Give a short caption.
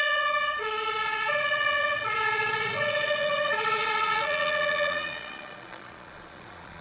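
German fire-engine two-tone siren (Martinshorn) sounding its alternating high and low notes.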